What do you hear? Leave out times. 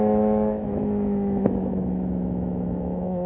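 Suzuki GSX-R 1000 L2 inline-four through a Yoshimura R11 full exhaust, running at speed with its note rising and falling as the throttle is rolled on and off.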